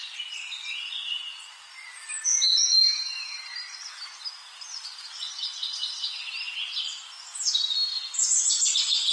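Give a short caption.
Birdsong: high chirps and quick trills in irregular bursts.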